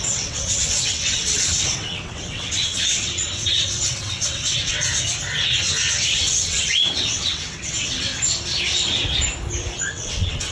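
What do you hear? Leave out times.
A flock of cockatiels chattering and chirping steadily, with many short rising calls.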